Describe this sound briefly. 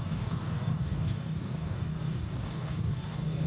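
Wind buffeting the microphone: a steady, loud, choppy low rumble with a hiss over it.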